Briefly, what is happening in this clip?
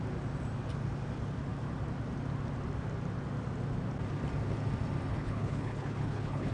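Vehicle engine idling, a steady low hum.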